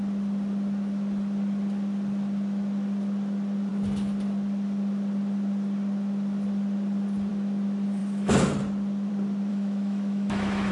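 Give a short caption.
John Deere 4066R compact tractor's diesel engine running steadily.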